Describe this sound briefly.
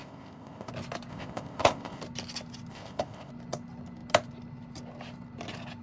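Snap fasteners clicking shut and the stiff panels of a folding photo lightbox being handled and flexed: irregular sharp clicks and light knocks, over a steady low hum.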